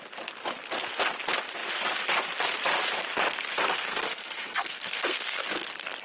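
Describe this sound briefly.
Combat dagger slashing again and again through hanging water-filled plastic bottles: a dense run of sharp plastic cracks and crunches with water splashing.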